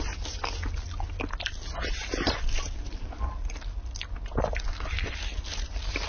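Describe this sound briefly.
Close-miked eating: wet biting and chewing of a soft, creamy food, with plastic wrap crinkling in gloved hands, in irregular clicks and smacks over a steady low hum.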